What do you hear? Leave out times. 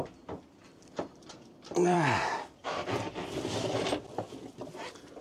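A man's grunts and heavy breaths of effort as he hauls coils of rope out of a boat cabin: three short groans that fall in pitch.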